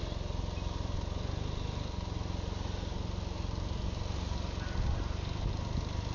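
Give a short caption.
Steady low mechanical rumble, like an engine running.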